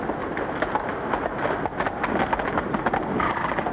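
Hooves of several horses on a dirt road, a dense irregular clatter of hoofbeats, under the hiss of an old film soundtrack.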